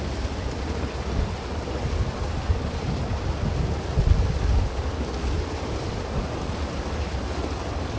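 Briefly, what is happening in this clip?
Wind buffeting the microphone.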